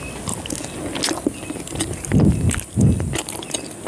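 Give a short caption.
Close-miked eating of a boiled egg.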